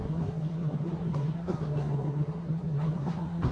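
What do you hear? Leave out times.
Interior running noise of a British Rail Class 455 electric multiple unit in motion.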